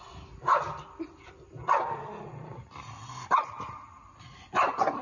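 Small dog barking at its own reflection in a glass pane: single barks about a second or more apart, then a quick run of three near the end.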